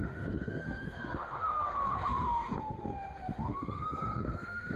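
Emergency-vehicle siren sounding a slow wail: the pitch holds high, sinks over about two seconds, then climbs back up about three and a half seconds in and holds high again. Low rumbling street noise runs underneath.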